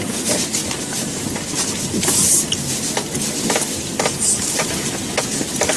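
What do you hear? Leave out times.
A 2010 Subaru Forester rolling slowly over a snowy farm field, heard from inside the cabin: a low steady rumble.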